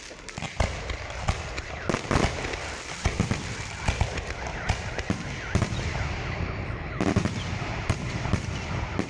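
Aerial firework shells bursting in an irregular series of about twenty sharp bangs, with a continuous crackle between them; the bangs come faster near the end.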